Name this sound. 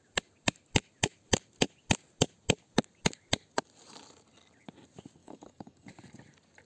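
tool on rock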